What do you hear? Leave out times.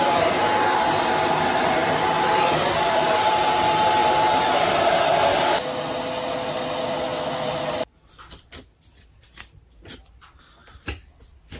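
Hand-held hair dryer blowing, with a faint steady whine over the rush of air.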